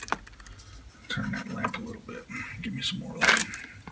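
Fired .223 brass cartridge cases clinking and clicking against each other as they are set down onto a case-lube pad, a few light taps and one louder clink near the end.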